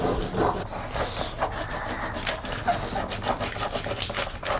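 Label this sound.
pencil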